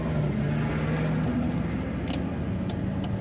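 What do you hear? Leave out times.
Mercedes-Benz car heard from inside its cabin while driving slowly: steady engine and road rumble.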